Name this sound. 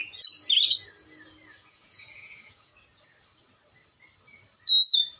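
magpie-robin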